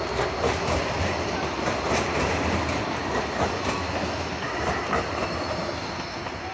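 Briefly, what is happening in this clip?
Basel tram running along its tracks: a steady rail rumble with irregular sharp clicks of the wheels over rail joints and points.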